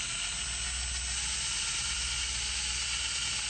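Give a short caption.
180-grit sandpaper rubbed by hand on a stainless steel brake caliper slide pin, in long stretches of scratchy hiss that start and stop abruptly, with short pauses between. The sanding is taking corrosion off the pin so it slides freely in the caliper.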